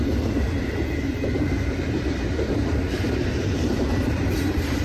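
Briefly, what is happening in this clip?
Double-stack intermodal freight train's container well cars rolling past: a steady rumble of steel wheels on the rails.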